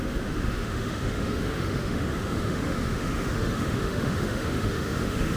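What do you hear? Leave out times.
Heavy storm surf breaking and washing up the sand in a steady rushing roar, with wind on the microphone adding a low rumble.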